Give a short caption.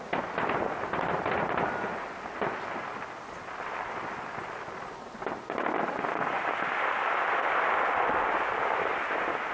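Fireworks display: aerial shells bursting in a rapid, dense series of sharp bangs, some with an echoing tail.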